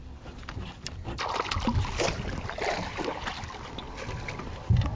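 Knocks and water noise on a small fishing boat: scattered clicks and knocks, a stretch of splashing-like noise in the middle, and a heavy thump about four and a half seconds in.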